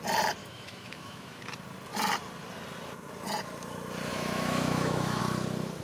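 Three short, high squeals from a baby macaque, then a passing motor vehicle's engine that swells and fades over about two seconds near the end.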